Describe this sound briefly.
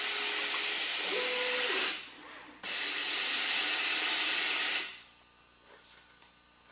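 Steady hiss as a rotary scalpel feeder pours fine powder into a plastic cup.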